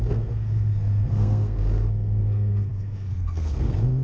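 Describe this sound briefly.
Peugeot 106 Rallye's four-cylinder petrol engine heard from inside the cabin, revving up and down through the gears under hard driving.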